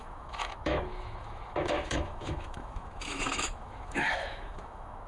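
Handling noise from a camera being picked up and moved about: a few sharp knocks and thumps with rustling and scraping in between.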